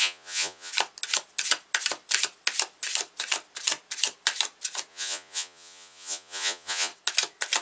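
A deck of oracle cards being shuffled by hand: a quick, regular series of crisp card slaps, about four a second, with a short lull about five and a half seconds in.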